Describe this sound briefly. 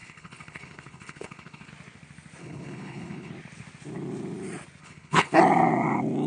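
Four-month-old German Shepherd puppies play-fighting, growling in three short bouts.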